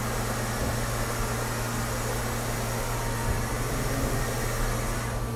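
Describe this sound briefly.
Large 50-taper CNC gantry bridge mill running, a steady machine hum with a broad hiss as its spindle head moves over the table.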